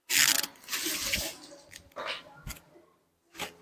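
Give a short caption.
Paper rustling and handling noise at a desk, in short scratchy bursts.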